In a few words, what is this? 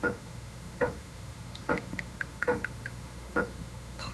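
clock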